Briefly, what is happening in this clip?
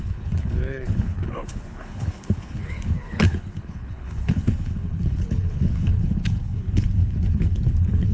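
Pushchair wheels rolling over a rough tarmac and paved path: a steady low rumble with scattered clicks and knocks. Brief wordless voices come now and then.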